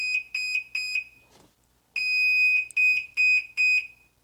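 Whirlpool Cabrio top-load washer's control panel beeping: a long, high beep followed by a quick run of about four short beeps, twice.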